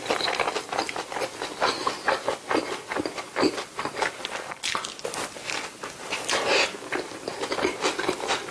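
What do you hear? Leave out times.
Close-miked chewing of a bulgogi burger: a continuous run of wet mouth clicks and smacks with soft crunching, and a few louder smacks spread through.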